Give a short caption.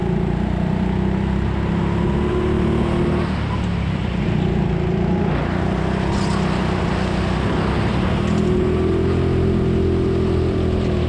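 Go-kart engine heard from the driver's seat at race pace, its pitch climbing as the throttle opens and dropping sharply when it lifts for corners, several times over.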